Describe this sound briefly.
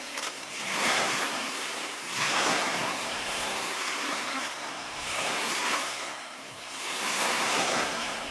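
Lake waves washing onto a gravel shore.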